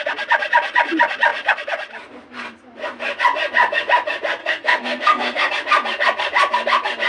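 Hacksaw cutting across a dry bamboo tube in fast, even back-and-forth strokes, with a brief pause a little under two and a half seconds in before the sawing resumes.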